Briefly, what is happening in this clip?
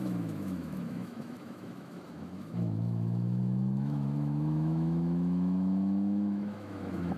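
BMW exhaust through a Megan Racing aftermarket muffler, heard at the twin tailpipes while the engine is revved again and again. The pitch climbs and falls back several times.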